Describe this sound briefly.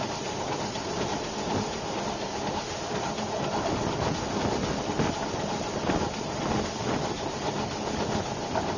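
Steam hissing steadily from a Crown two-foot-gauge steam locomotive as it runs along the track.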